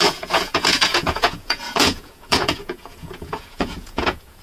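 Hard plastic PSA graded-card slabs clicking and knocking against each other and the table as gloved hands shift them, with one sharper click about two seconds in.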